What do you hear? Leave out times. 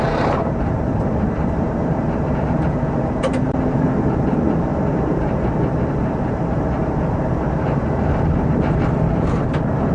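Tram running along the track, heard from inside the driver's cab.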